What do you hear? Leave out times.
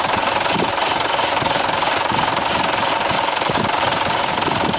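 The twin Fordson Super Major four-cylinder diesel engines of a Doe Triple D tractor running steadily with a hard diesel clatter.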